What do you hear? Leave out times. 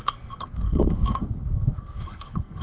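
Scattered small clicks and scrapes of hands working a plastic canister-type oil filter cap while swapping its rubber O-ring.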